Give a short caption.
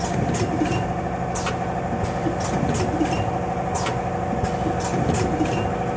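Packing machine running steadily.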